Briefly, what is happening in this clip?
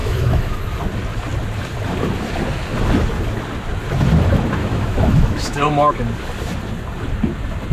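Wind on the microphone and waves washing against the hull of an offshore fishing boat, with a steady low rumble beneath.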